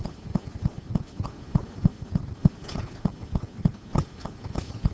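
A stylus or pen tapping and knocking on an interactive whiteboard while numbers are hand-written: irregular light knocks, about three or four a second.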